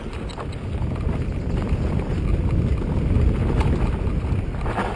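Wind buffeting the microphone and mountain bike tyres rumbling over a rough dirt trail, growing louder to a peak about three to four seconds in, with a few sharp knocks from bumps.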